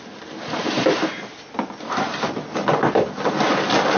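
Things being rummaged in and pulled out of a cardboard box: rustling and a few light knocks, the sharpest about a second in and again about three seconds in, as a coiled cable is lifted out.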